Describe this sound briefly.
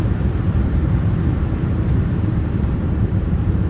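Steady low rumble inside a Boeing 787-9 airliner's cabin: engine and airflow noise holding even.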